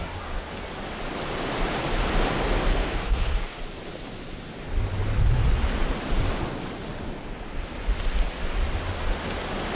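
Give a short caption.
Ocean waves surging and breaking, the sound swelling and falling back in slow repeated surges.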